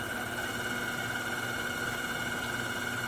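Small lathe running steadily with a constant high whine and motor hum, as a turned wooden sphere is buffed against quadruple-zero steel wool.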